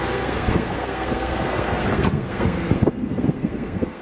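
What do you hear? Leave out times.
John Deere 310-series backhoe loader's diesel engine running under hydraulic load while the backhoe boom and bucket are worked, with a steady tone over the engine.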